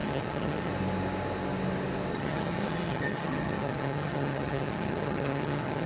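Steady hum and rumble of machinery in an indoor ice-skating hall, with a constant low drone and a thin high tone held above it.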